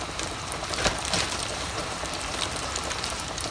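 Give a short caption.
Floured flounder pieces deep-frying in a pot of hot oil.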